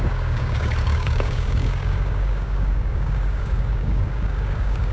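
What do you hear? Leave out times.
Engine of a grey Ferguson TE20 tractor running steadily under load as it pulls a mounted plough through the field.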